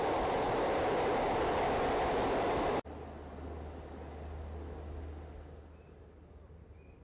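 Passenger train running on the rails, heard from aboard as a very loud rushing rumble that cuts off abruptly about two and a half seconds in, leaving a much quieter run with a steady low hum.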